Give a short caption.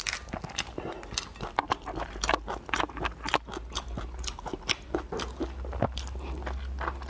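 Close-miked eating of raw soy-marinated prawns: wet chewing with dense crackling and clicking as the shells are pulled apart.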